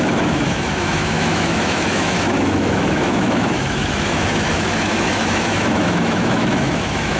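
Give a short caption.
Truck-mounted Pezzolato PTH 1200/820 drum wood chipper, driven by the truck's MAN 480 hp engine, running under load while chipping logs. A steady engine note lies under the dense noise of wood being chipped and chips blown out of the spout.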